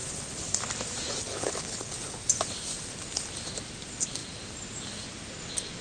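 Dry grass tinder rustling and crackling as it is worked into a bundle by hand, with a few short, sharp crackles scattered through it.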